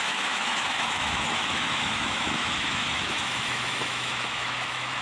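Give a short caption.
Open-air background noise, a steady hiss, with faint voices talking at a distance now and then.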